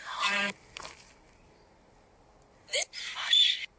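Spirit box (a radio scanning through stations): short bursts of hiss and a brief voice-like fragment, with a click about a second in and a hissy burst carrying a thin whistle near the end.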